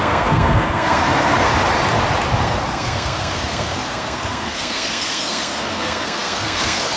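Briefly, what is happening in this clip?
C57 steam locomotive working hard as it approaches, its exhaust a steady rush that swells and eases.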